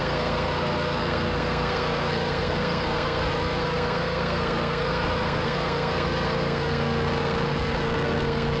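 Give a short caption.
Loud drone of a jet boat under way, its engine running at a steady pitch over the rush of water and wind.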